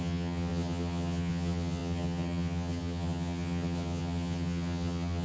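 Freight train container wagons rolling past close by: a steady low rumble of steel wheels on the rails.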